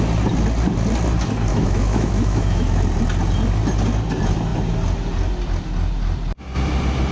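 Diesel tractor engines of a Sonalika Tiger 55 4WD and a Massey Ferguson 9500 running steadily under load as the two pull against each other through a tow bar. The sound cuts out for an instant about six and a half seconds in, then carries on.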